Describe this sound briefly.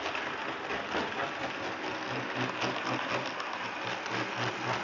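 Model train rolling along the track: small metal wheels click over the rail joints over a whirring motor and gears. The sound grows louder as the cars pass close by.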